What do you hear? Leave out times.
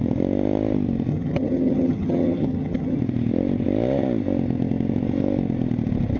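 Pit bike engine revving up and down as the bike is ridden hard off-road, its pitch rising and falling with throttle and gear changes.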